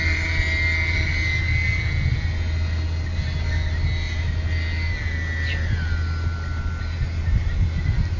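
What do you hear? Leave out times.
Electric motor and propeller of a foam RC model seaplane flying overhead.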